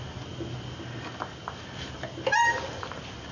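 A screwdriver working at a valve in a Briggs & Stratton engine's valve chamber, making a few faint metal clicks over a low steady hum, with one short, sharp squeak near two and a half seconds in.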